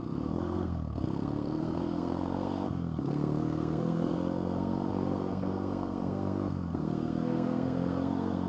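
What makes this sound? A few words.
motorcycle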